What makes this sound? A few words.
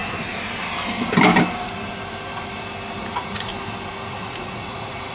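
phone repair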